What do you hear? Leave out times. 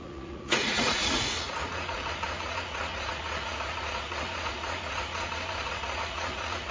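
2008 International MaxxForce DT inline-six diesel engine on a run stand.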